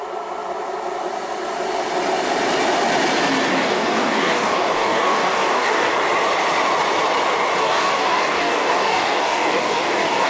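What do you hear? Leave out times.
WAP-7 electric locomotive and its passenger coaches passing close by.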